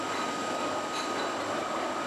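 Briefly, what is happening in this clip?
Coal mine aerial ropeway machinery running: the big rope wheel and cables turning with a steady mechanical whine and clatter.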